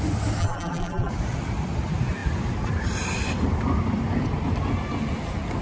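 Steady low rumble of outdoor traffic noise, with a short hiss about two and a half seconds in.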